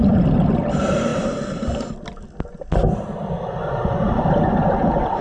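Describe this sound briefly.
Water sound heard underwater by an action camera.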